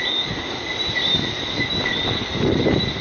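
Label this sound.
insects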